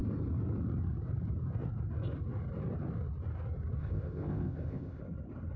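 Bajaj Pulsar 220 motorcycle running at road speed, its engine noise mixed with wind on the bike-mounted microphone. The sound sinks a little toward the end as the superbike ahead pulls away.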